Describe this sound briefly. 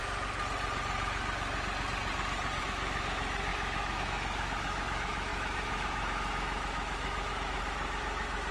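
IMT 539 tractor's three-cylinder diesel engine running steadily at low revs while it crawls along a forest track towing an empty trailer.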